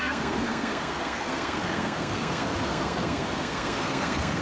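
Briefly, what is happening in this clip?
Sea surf washing and breaking in the shallows, a steady rush of water throughout.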